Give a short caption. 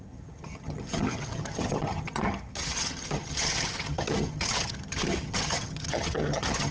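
Plastic packaging crinkling and rustling in irregular bursts as gauge parts are unwrapped and lifted out of a cardboard box.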